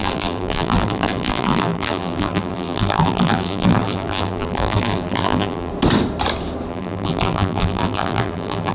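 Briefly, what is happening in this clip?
Computer keyboard being typed on.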